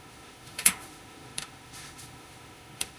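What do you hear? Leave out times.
Sharp metallic clicks and taps as small steel parts are handled and fitted against a pressed-steel toy truck's chassis.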